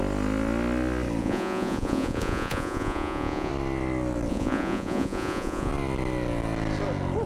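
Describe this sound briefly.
Yamaha YZ250F dirt bike's four-stroke single-cylinder engine under hard riding. It revs up and drops back again and again as the rider works the throttle and shifts gears.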